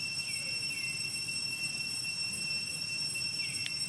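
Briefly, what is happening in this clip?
Steady high-pitched insect drone, unbroken and with overtones, like a tropical cicada chorus.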